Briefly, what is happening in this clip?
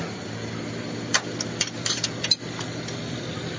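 A machine's steady low hum with about ten sharp clicks and light knocks scattered irregularly over it.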